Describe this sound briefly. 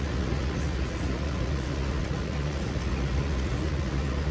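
Walt Disney World monorail running, heard from inside the car: a steady low rumble.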